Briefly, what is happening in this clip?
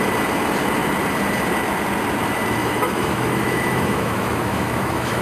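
Steady rumble and road noise of a vehicle moving slowly, with a faint thin high tone over it.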